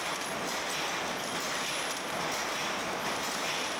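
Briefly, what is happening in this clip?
Steady, dense metallic clatter from a screw-making machine, with small metal parts rattling down its chute and onto the tray.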